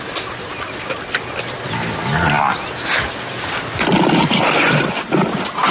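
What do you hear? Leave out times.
Young lions growling and snarling in several rough bursts over their kill, ending in a longer, deeper drawn-out growl.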